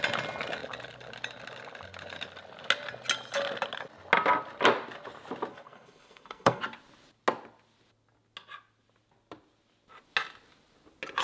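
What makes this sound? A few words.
steel containers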